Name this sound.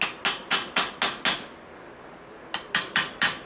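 hammer and chisel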